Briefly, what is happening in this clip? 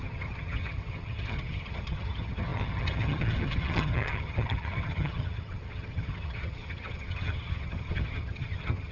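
Water washing along the hull of a small sailing dinghy under way.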